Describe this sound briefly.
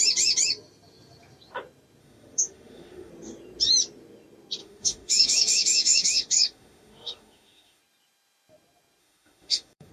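Female olive-backed sunbird calling in breeding condition.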